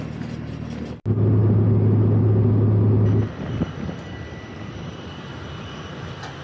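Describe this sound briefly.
Steady engine or machinery drone heard in spliced sections: a moderate hum.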